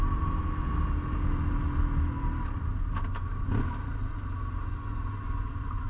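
BMW R1150GS Adventure's flat-twin boxer engine running steadily while the bike is ridden, heard under a dense low rumble.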